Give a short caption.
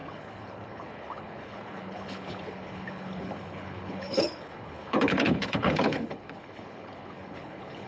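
Paddle and gear knocking against a small boat's hull as a man paddles and shifts things aboard: scattered single knocks.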